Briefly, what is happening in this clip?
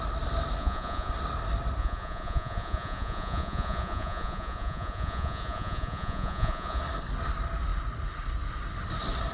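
Wind buffeting the microphone and water rushing and spraying past the hulls of a Maricat 4.3 catamaran sailing at speed.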